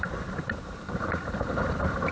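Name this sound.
paddling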